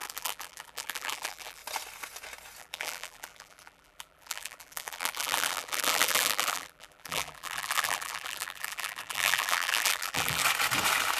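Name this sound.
plastic bag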